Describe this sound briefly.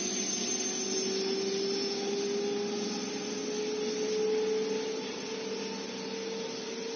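Electric S-Bahn train heard from inside the carriage, its traction motors whining in a steadily rising pitch as it gains speed, over wheel-on-rail noise.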